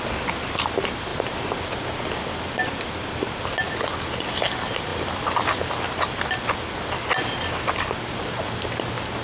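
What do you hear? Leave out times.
A person chewing bowtie pasta in tomato sauce with Italian sausage.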